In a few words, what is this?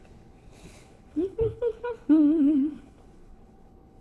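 human voice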